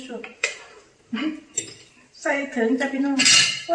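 A metal ladle clinking and scraping against a cooking pot as soup is served out, with a few sharp clinks.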